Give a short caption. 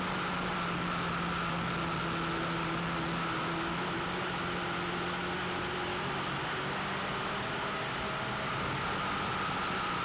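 Dirt-track race car's engine heard from inside the car at racing speed, very loud throughout.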